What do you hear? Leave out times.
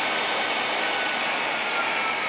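Jobsite table saw ripping the edge of a thick southern yellow pine board held on a jointing sled. The blade and motor run steadily and loudly, with a whine that dips and recovers in pitch as the blade loads up in the cut.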